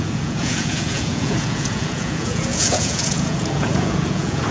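Outdoor wind noise rumbling on the microphone, with dry leaf litter crackling and crunching. A short high thin tone comes in near the end.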